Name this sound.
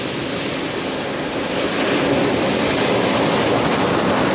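rushing noise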